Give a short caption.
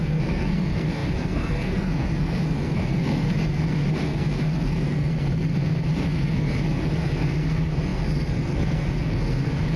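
Running noise of an electric train heard from inside the carriage while it travels at speed.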